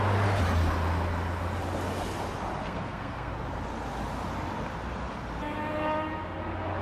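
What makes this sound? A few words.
sports car engine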